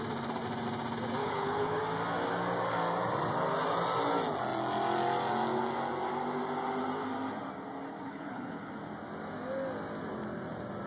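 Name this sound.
race car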